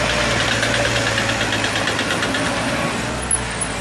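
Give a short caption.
Diesel engine of earthmoving equipment (small bulldozer or dump truck) running under working load.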